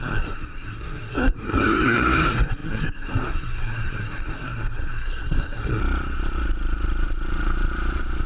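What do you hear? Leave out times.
A 125cc pit bike running under way on the road, heard from the rider's position with wind noise, fitted with a Stomp stealth exhaust whose decibel-killer insert keeps it quiet.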